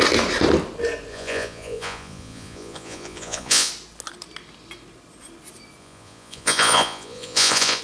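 WD-40 aerosol can spraying in several short hissing bursts, with light metallic clinks of tools and engine parts in between.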